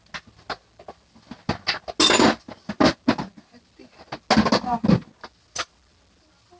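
Scattered knocks, bumps and rustles of people moving about and handling things in a small room, with two louder clusters of thumps and rustling about two and four and a half seconds in.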